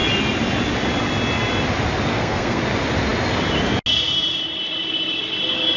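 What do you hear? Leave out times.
Heavy rain pouring on a waterlogged road, with traffic moving through the flood.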